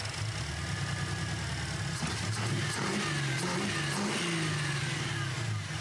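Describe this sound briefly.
AMC 304 V8 on ACES throttle-body fuel injection, revved by hand at the throttle linkage in a few short blips that fall back to idle. Its EFI tune for the return to idle when the throttle closes is still being refined.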